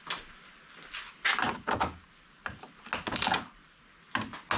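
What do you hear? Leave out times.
Plastic push-pin trim clips being pried out of a plastic radiator cover panel with a flathead screwdriver and panel clip pliers: an irregular scatter of sharp clicks, snaps and short scrapes of metal tools on plastic.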